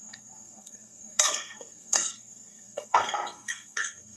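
A spoon scraping and clinking against a glass bowl of food. After a quiet start, several short scrapes and knocks come about one and a half seconds in and continue through the rest.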